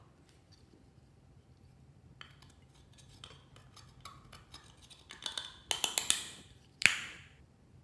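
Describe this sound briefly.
A thin metal tool scraping and picking at a pressed eyeshadow pan in a plastic compact, crumbling the powder. It begins as separate light clicks and scratches.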